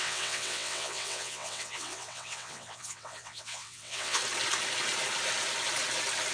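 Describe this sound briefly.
Thin clay slip pouring from a metal bucket into a mesh strainer over doubled window screen, a steady splashing pour being sieved to remove coarse bits.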